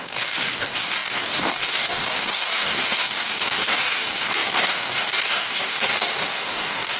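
Snowshoe footsteps crunching through snow, with a sled dragging behind, in an uneven run of crackling steps and sharp clicks that fades out near the end.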